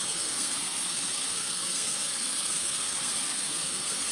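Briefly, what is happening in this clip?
Waterfall pouring into the pool below it: a steady rushing hiss that does not change.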